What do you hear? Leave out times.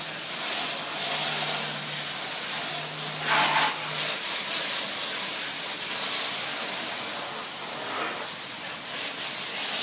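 Hose spray hissing steadily against a golf cart's tires and wheel wells, the water splashing off the wheels onto the wet floor.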